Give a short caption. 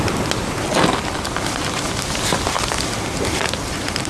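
Wood campfire crackling, with irregular sharp pops and clicks over a faint steady hiss.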